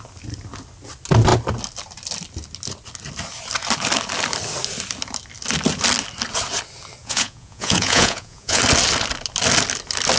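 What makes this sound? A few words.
plastic bag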